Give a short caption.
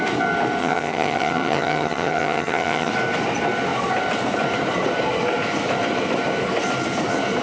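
Japanese level-crossing warning bell ringing in a steady, quick repeating clang.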